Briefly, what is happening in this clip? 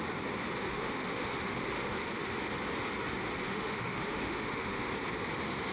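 Fountain water spilling over the rim of a wide stone basin in a curtain of streams and splashing into the pool below: a steady, even rush of falling water.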